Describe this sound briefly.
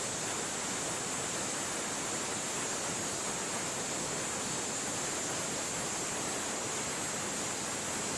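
Gas-air blast burner of a glass-blowing lathe running steadily, its flame playing on a turning glass tube: an even, loud rushing hiss with a sharper high hiss on top.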